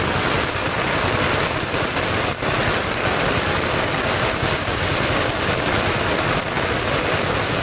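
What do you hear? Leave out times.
Heavy typhoon rain pouring down in a steady, even hiss.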